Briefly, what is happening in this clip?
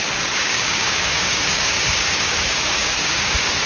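Heavy tropical rain pouring steadily in a strong wind through palm trees.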